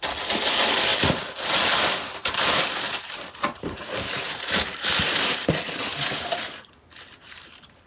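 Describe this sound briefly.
Tissue wrapping paper crinkling and rustling as shoes are lifted out of a cardboard shoebox: a few short rustles.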